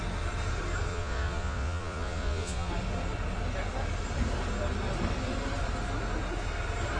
airport Graz Feldkirchen - windy terrace
airport sounds on a windy restaurant terrace.